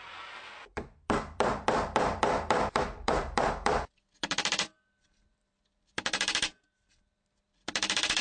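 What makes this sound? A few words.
bench grinder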